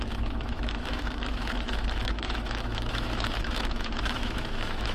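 Steady driving noise of a car on a snow-covered highway, heard through a dashcam: an even hiss of tyres on the snowy road over a low engine and road rumble.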